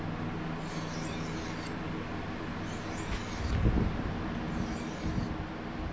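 Fillet knife blade drawn in slow strokes across an oiled Arkansas sharpening stone: three scraping strokes about two seconds apart, each lasting just under a second, working the edge to raise a burr. A steady low hum runs underneath.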